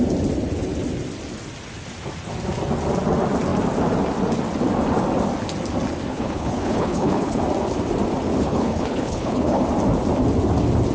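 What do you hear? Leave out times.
Thunderstorm.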